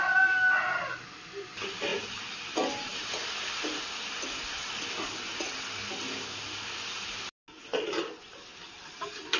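Cut potatoes sizzling in hot oil in an iron karahi, with a metal spatula scraping and stirring them in repeated strokes. A rooster crows briefly at the start, the loudest sound, and the audio cuts out for a moment near the end.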